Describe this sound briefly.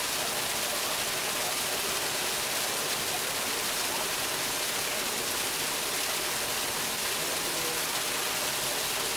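Water from a small artificial waterfall falling in a narrow column and splashing into its pool, a steady, even rush.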